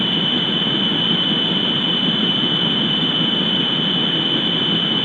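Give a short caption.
Steady hiss with a constant high-pitched whine, unchanging throughout.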